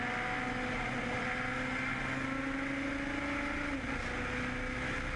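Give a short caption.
Ford Cosworth DFV V8 of a 1982 Lotus 91 Formula One car at racing speed, heard onboard.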